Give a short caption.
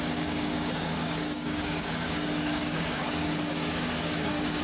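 Holztek R1325-R4 four-spindle CNC nesting router working a board panel, its spindles and dust extraction running together as a steady whirring noise.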